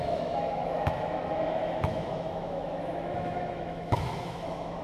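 A volleyball bounced on the court floor three times, about a second apart, then a single sharp slap of a hand striking it on the serve about four seconds in.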